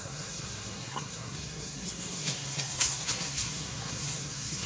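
Steady low drone of a running engine, with a few faint clicks about two and a half to three and a half seconds in.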